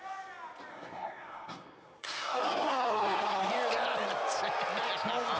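A wrestler's strike lands with a sharp slap about two seconds in, and a crowd in a hall erupts into loud cheering and shouting that carries on. Before the strike, scattered voices call out from the crowd.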